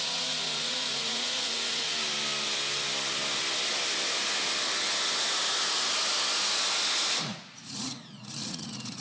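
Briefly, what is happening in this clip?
Supercharged engine of a super modified two-wheel-drive pulling truck running flat out under load, its pitch wavering up and down.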